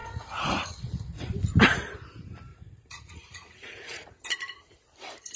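A dog barking several times, the loudest bark about one and a half seconds in, with scattered clicks and knocks between the barks.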